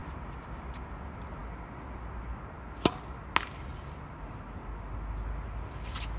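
A tennis ball bounced twice on a hard court about two and a half seconds in, then struck with a racket on a flat serve near the end, the loudest hit of the three.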